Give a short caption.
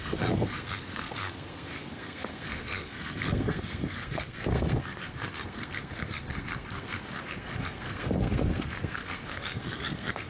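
An American Bully dog panting steadily through an open mouth, a quick, even rhythm of breaths.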